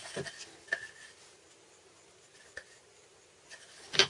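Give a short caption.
Wooden pieces and a steel ruler being handled and set down on a tabletop.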